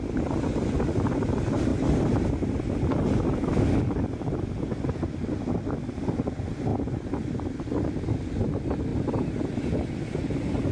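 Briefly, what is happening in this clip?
Strong wind buffeting the microphone in a steady low rumble, with waves breaking on the shore underneath.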